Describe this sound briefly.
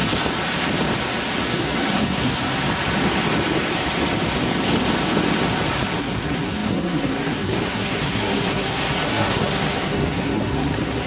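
Rough Baltic Sea surf breaking steadily on the shore, with wind buffeting the microphone.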